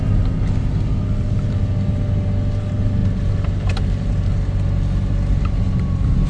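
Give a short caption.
Car engine and road noise heard from inside the cabin while driving: a steady low rumble with a faint, slowly wavering engine tone, and scattered light clicks and knocks.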